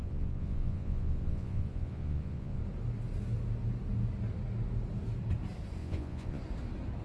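Steady low hum and rumble of a moving cable car gondola, heard from inside the cabin, with a few faint ticks in the second half.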